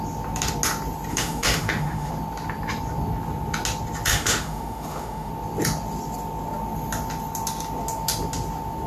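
Light, irregular clicks and taps of small screws, a hex key and hard plastic parts being handled while a light bar is screwed into an RC truck's plastic bumper.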